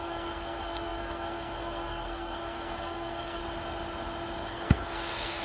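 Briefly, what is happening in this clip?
Steady hiss with a low hum under it.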